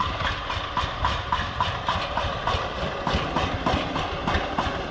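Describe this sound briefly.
Engine of a walk-behind power tiller running steadily under load as it pulls a cultivator through the soil.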